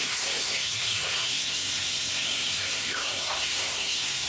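Water poured from a cup splashing into a stainless steel dog bowl, while a poodle puppy eats dry kibble from the steel bowl beside it with small crunches and clinks.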